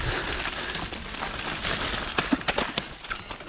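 Enduro mountain bike riding fast down a dirt forest singletrack: continuous rushing noise from wind and tyres on dirt, with many sharp clicks and rattles from the bike over bumps. A low wind rumble on the microphone is strongest at the start and eases after about half a second.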